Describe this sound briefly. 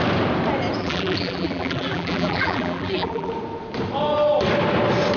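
A basketball being dribbled on a wooden gym floor.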